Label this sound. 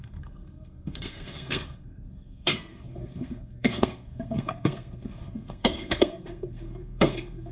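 mixing bowl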